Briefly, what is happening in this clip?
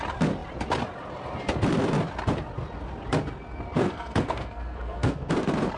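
Aerial fireworks shells going off in a rapid string of bangs and crackles over a constant rumble.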